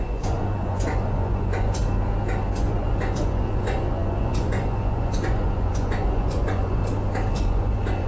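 Regular mechanical ticking, a little over two ticks a second, over a steady electrical hum that comes on about half a second in, with a faint high steady tone underneath.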